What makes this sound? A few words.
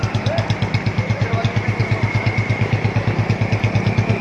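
motorcycle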